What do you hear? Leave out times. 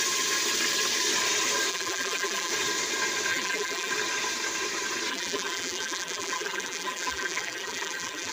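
Pieces of meat sizzling in hot oil in an open pressure cooker: a steady sizzle that slowly dies down as the meat fries.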